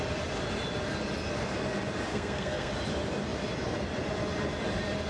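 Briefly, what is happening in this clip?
Autorack freight cars of a vehicle train rolling past close by: a loud, steady rumble of steel wheels on rail, with a thin steady tone running through it.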